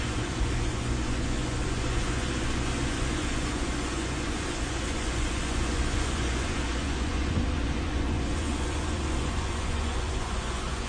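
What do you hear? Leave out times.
Inside a car driving on a wet road: a steady low rumble of engine and road, with the hiss of tyres on wet asphalt over it and a couple of small bumps.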